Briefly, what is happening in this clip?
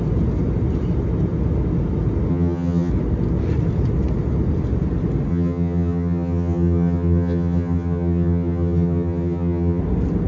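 Steady, loud low rumble of an Airbus A321neo's engines and airflow heard inside the passenger cabin.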